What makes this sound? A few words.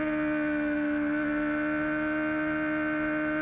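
motorcycle engine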